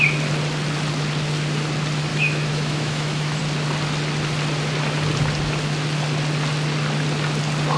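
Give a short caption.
Steady rushing of a flowing creek under a low steady hum.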